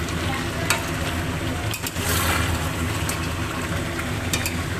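Chicken curry cooking on a gas stove, a steady hiss and hum as the meat fries down in its oil, with a few light clicks about half a second in and near the end.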